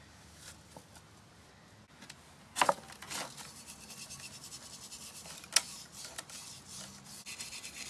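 Hand tool scraping and clinking against a metal sterndrive housing, with a sharp metallic clank about two and a half seconds in and a single click about five and a half seconds in.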